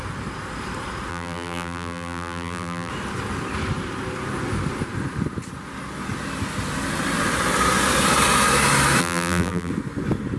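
A road vehicle passing, its noise swelling over a few seconds to its loudest and then dropping off sharply near the end, over steady outdoor noise.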